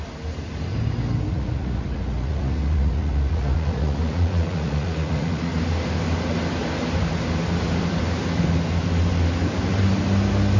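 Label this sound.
motorboat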